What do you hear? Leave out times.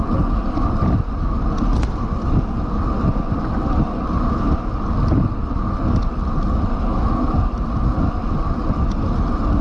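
Steady wind noise on a bike-mounted camera's microphone, mixed with road-bike tyres running on asphalt at high speed, with a few faint clicks.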